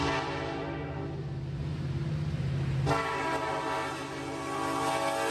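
Nathan K5LLA five-chime air horn on a Union Pacific SD70AH diesel locomotive, sounded in two long blasts, the second starting about two and a half seconds in, as a grade-crossing warning. The locomotive's engine rumbles underneath.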